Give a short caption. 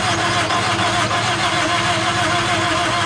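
Toyota Corolla GLi's freshly fitted replacement engine running steadily, with a fast, even pulse and a slightly wavering tone.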